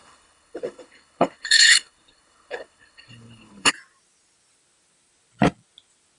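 Small metal offering cups and vessels clinking and knocking as they are set down and moved about on a shrine shelf: about five separate clinks with pauses between them, the loudest about one and a half seconds in.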